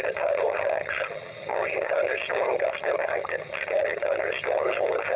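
Continuous speech: a NOAA Weather Radio broadcast voice reading the hazardous weather outlook, heard through a weather radio's small speaker with a thin, narrow-band sound and a brief pause between phrases about a second in.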